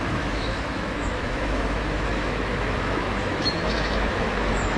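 Outdoor ambience: a steady background noise with a few short, high bird chirps scattered through it, one near the start, a small cluster a little past halfway, and more near the end.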